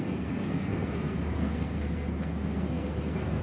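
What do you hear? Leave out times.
A rake of passenger coaches rolling past at a station, a steady rumble of wheels on rail with a low hum beneath that lasts throughout.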